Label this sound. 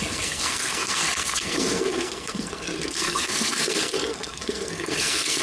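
pouring water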